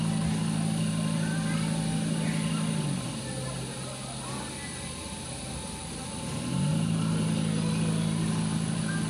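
Electric motor of a spin-art machine humming steadily, winding down to a stop about three seconds in and spinning back up a little before seven seconds, its hum falling and rising in pitch as it slows and speeds.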